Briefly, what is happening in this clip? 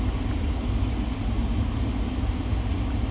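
Supercharged 3.0 L V6 idling steadily, heard from inside the cabin as a low, even rumble.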